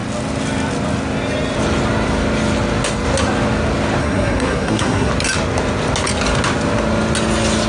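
A metal ladle and spatula clank and scrape against a large wok as flat noodles are tossed, in irregular sharp knocks from about three seconds in, over a steady low hum.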